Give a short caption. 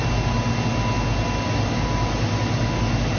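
Industrial laundry machinery running with a loud, steady low hum and a thin steady whine above it.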